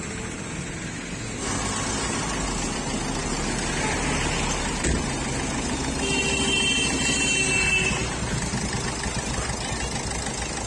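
Steady rumble of running vehicle engines and street traffic, with a single sharp click about four and a half seconds in and a brief high tone a little later.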